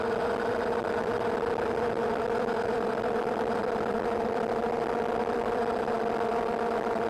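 DJI Phantom quadcopter's electric motors and propellers humming loud and steady at an unchanging pitch, picked up by the camera mounted on the drone.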